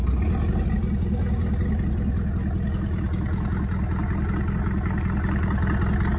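Freshly rebuilt Crusader 454 big-block V8 marine engine running steadily just after starting, through open wet exhaust outlets with cooling water splashing out of them.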